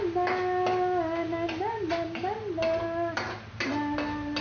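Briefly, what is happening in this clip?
A person singing a wordless tune in held and gliding notes, over a spatula clicking and scraping against a stainless steel pan as onions and garlic are stirred.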